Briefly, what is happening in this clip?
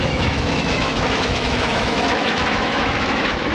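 A three-ship formation flying past together: an F-35A's jet engine and the piston engines and propellers of an A-1 Skyraider and a P-51D Mustang, making loud, steady aircraft engine noise.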